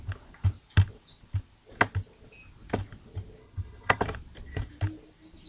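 Irregular clicking of a computer keyboard and mouse, a few clicks a second, some much louder than others.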